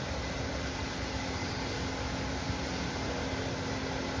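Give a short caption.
Steady hum of workshop background noise, like ventilation fans.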